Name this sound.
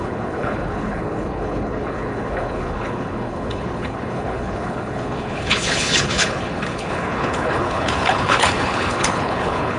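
bicycle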